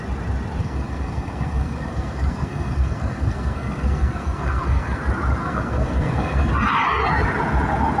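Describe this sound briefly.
A freight train of gondola cars making switching moves gives a low, steady rumble.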